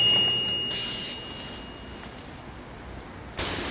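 A high, clear metallic ring fading away over about two seconds, the tail of a sharp strike that lands just before. A low, even hiss of room ambience comes up near the end.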